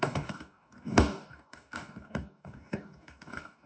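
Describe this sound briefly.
GAN Megaminx plastic puzzle being turned one-handed against a wooden tabletop: irregular clicking and clacking of the faces as they turn.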